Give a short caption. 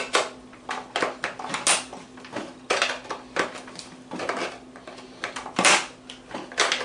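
A sealed steel ammunition spam can being punctured and cut open around its lid with its small hand-held metal opener tool.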